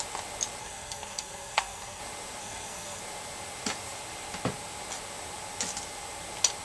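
Seashells clicking and tapping against one another as they are handled and pressed into place on a canvas: a few scattered, light, sharp clicks at irregular intervals.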